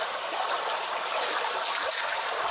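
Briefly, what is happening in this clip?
Shallow mountain river running over a gravel riffle: a steady rush and babble of water.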